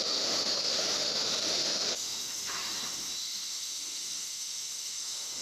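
Soto camping gas stove burning with a steady hiss, which cuts off abruptly about two seconds in, leaving a quieter steady background noise.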